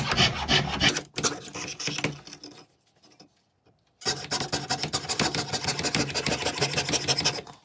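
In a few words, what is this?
wood abrading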